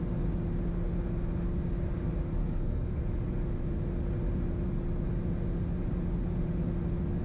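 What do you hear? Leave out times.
Inside the cabin, the CUPRA Leon Sportstourer e-Hybrid's 1.4-litre TSI four-cylinder petrol engine runs at a steady high pitch at full throttle near its top speed, around 215 to 223 km/h. A dense rumble of wind and road noise lies under the engine tone.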